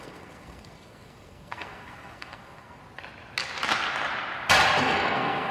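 Hockey player's body and gear hitting and sliding on the ice: a scraping hiss about three seconds in as he goes down on his knees, then a louder thud and slide about a second later as he falls onto his front, the hiss fading over the next second. A sharp tap near the start as the stick strikes the puck.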